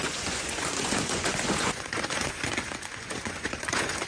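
Steady rain falling: an even hiss of drops, with many sharp single drops ticking through it.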